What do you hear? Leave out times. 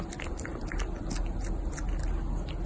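British Shorthair cat licking and mouthing a squeeze-tube cat treat: faint, irregular wet clicks of its tongue and mouth.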